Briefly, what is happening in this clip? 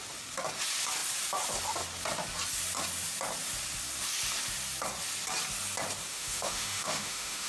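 Metal wok spatula scraping and clanking against a metal wok as sliced pork is stir-fried, over a steady sizzle of frying.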